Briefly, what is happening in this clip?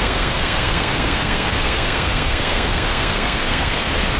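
Steady white noise: an even, unchanging hiss.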